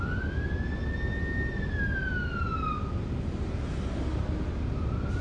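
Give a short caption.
City bus running, a steady low rumble heard from inside.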